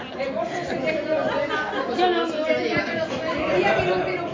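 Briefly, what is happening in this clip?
Indistinct chatter of several voices talking over one another in a room.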